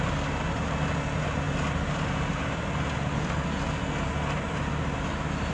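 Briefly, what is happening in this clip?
Diesel engine of an asphalt paver running steadily at close range, with a steady hum.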